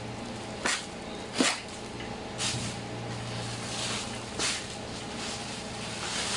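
Plastic bags being handled: rustling with a handful of short, sharp crinkles, over a steady low hum.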